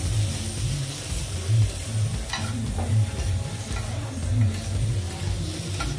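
Meat frying on a large flat griddle, sizzling in oil, while a metal spatula scrapes and clinks as it stirs and turns the pieces. A low pulsing thump about twice a second runs underneath.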